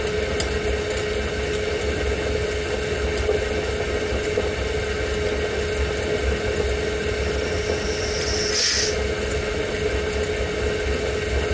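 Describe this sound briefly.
Gas torch flame hissing steadily, with a steady hum underneath.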